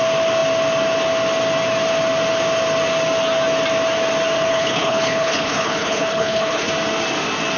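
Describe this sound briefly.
Cupola furnace's air-blast blower running on blast: a loud, steady whine over a rushing hiss of air.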